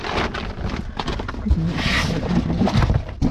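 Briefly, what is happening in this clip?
Cardboard boxes and plastic packaging rustling, crinkling and scraping as they are handled and shifted in a dumpster, with many irregular knocks and thuds.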